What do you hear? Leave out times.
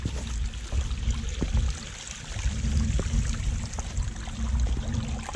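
Shallow forest stream trickling over mossy rocks, an even watery hiss with small splashy clicks, under an uneven low rumble on the microphone.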